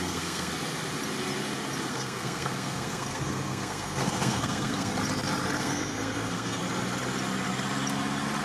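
Off-road vehicle's engine running steadily as it drives a wet, muddy forest track, heard from inside the cab, under a steady hiss of rain and wet tyres.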